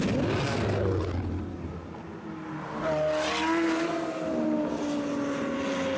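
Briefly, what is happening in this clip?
Supercar engines revving and accelerating hard as they pull away, with several separate rises in engine pitch over a steadier lower engine note.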